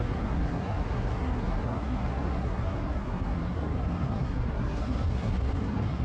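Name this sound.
fountain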